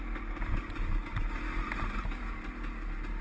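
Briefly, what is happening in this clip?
KTM dirt bike engine running under way, with a few sharp knocks from the bike over bumps.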